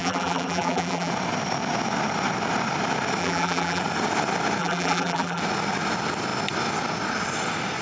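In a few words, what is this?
jet engine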